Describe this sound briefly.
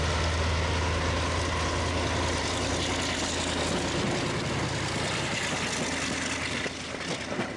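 Class 35 Hymek diesel-hydraulic locomotive working its train, its Maybach V16 diesel engine running hard with a steady deep drone.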